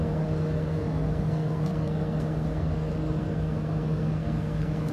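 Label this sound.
machine hum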